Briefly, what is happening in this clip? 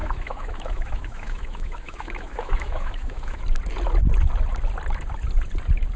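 Canoe being paddled through calm water: a handful of paddle strokes swishing in the water.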